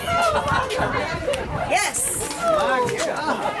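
Many voices talking and calling out at once, overlapping excited chatter from spectators and players with no single clear speaker.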